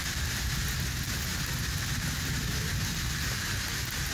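Volcanic ash and lapilli falling, a steady rain-like patter over a continuous low rumble.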